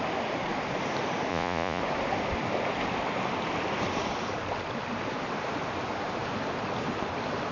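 Small shallow stream running over stones, a steady rush of water.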